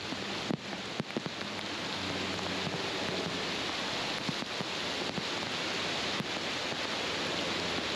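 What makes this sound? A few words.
rain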